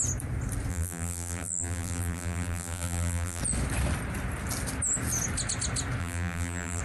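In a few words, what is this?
northern cardinal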